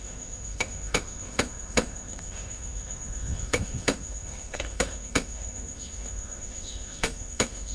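Pliers clicking and tapping on a new brass impeller fitted to a domestic water pump's shaft in its housing: about a dozen sharp metal clicks, several in quick pairs, over a steady high-pitched whine.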